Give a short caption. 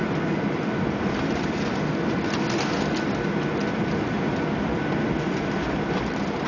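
Cabin noise of a Boeing 737-800 taxiing: its CFM56 turbofan engines running at low power with a steady high whine over a constant rumble from the wheels rolling on the runway.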